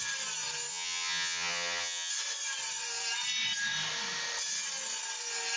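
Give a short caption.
Handheld circular saw cutting through a thick treated-timber beam, the blade running steadily in the wood under load with a motor whine that wavers in pitch as it cuts.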